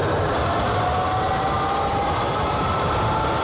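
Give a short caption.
Electric go-kart with a Surron Storm Bee motor accelerating flat out on a top speed run. The drivetrain whine climbs steadily in pitch as the speed rises from about 18 to over 50 mph, over a steady rush of road and wind noise.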